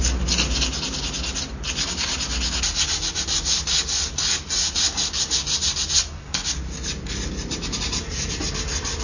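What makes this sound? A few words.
buffing wheel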